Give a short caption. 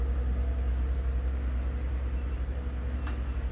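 Diesel engines of two hydraulic excavators, a Volvo EC210D and a SANY SY215C, running under load while digging: a steady low rumble with a hum from the engines and hydraulics.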